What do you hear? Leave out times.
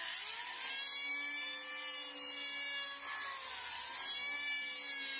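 Electric hand planer running as it shaves a wooden board, its motor whine with a high hiss of cutting.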